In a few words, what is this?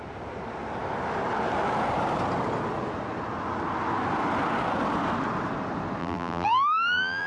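siren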